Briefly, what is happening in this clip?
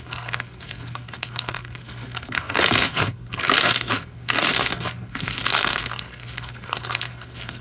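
Hands squeezing and stretching thick white slime with small coloured beads in it, making a dense run of wet crackles and pops as air pockets burst. The crackling comes in louder bursts in several stretches.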